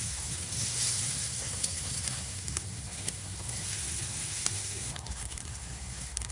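Marinated water snake sizzling on a wire grill over charcoal, with a few sharp crackling pops.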